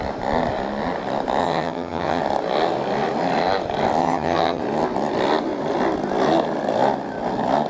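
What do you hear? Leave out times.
Radio-controlled model airplane engines buzzing as the planes fly demonstration passes.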